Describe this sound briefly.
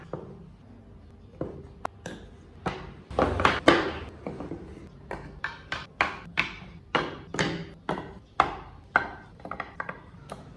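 Carved wooden model parts being handled and fitted together on a table: an irregular run of sharp wooden knocks and clacks, some coming in quick clusters.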